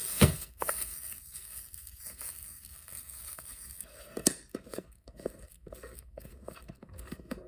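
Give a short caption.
Thin plastic bags rustling and crinkling as a wrapped jar is handled and unwrapped.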